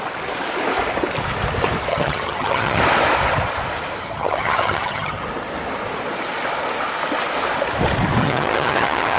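Small waves washing and lapping in shallow water at the shore, the swish swelling and ebbing several times and loudest near the end.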